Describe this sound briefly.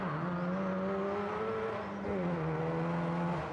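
Rally car engines driven hard: one car comes closer, its revs climbing and dropping through gear changes.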